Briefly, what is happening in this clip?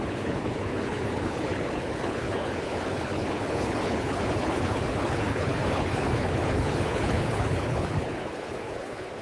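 Ocean surf: large waves breaking and washing in as a steady rush of water.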